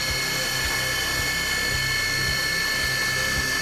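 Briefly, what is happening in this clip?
ProtoTrak DPM3 CNC bed mill running an engraving program: a steady whine of several fixed high tones from the spindle and drives, with low irregular knocks underneath.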